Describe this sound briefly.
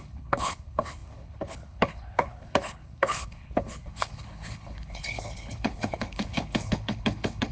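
Meat cleaver chopping garlic on a wooden chopping block.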